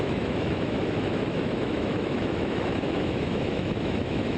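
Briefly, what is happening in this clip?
Airborne XT Tundra ultralight trike in steady cruising flight: its engine and pusher propeller drone under a heavy rush of wind on the wing-mounted camera, at a constant level.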